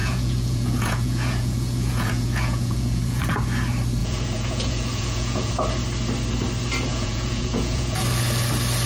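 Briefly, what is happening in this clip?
Sliced onions sizzling in hot olive oil in an aluminium pot.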